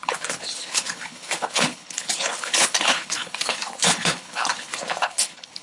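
Brown paper packaging being torn open and crumpled by hand: a run of irregular crinkles and short rips, several of them sharper and louder.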